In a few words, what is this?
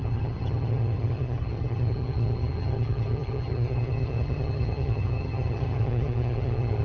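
diesel locomotive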